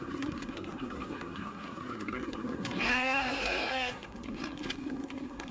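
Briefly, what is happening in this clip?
Electric wheelchair trike running along a gravel track.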